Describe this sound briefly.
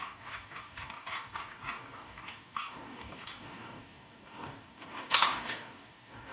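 Screwdriver and plastic airsoft gearbox parts being handled while pistol grip screws are driven in.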